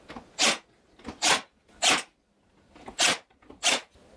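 Makita cordless nailer firing nails into plywood: five short, sharp shots about two thirds of a second apart.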